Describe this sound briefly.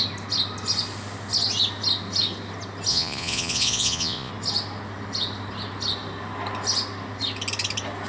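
Sparrows chirping continuously, many short, high chirps following each other in quick succession and overlapping. A steady low hum runs underneath.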